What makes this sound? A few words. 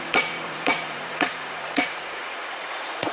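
chopping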